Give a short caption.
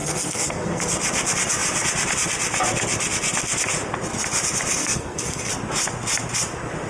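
Fast rhythmic scrubbing on a small service fuse connection block part as gunk is cleaned off it, in spells broken by short pauses.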